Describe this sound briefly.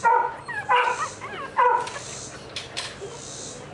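Australian Shepherd puppies barking.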